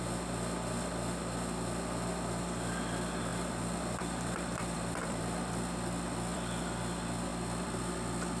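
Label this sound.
motor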